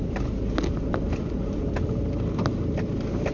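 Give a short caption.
Car rolling slowly along a dirt and gravel road: steady low rumble of engine and tyres, with scattered sharp clicks and pops of grit under the tyres.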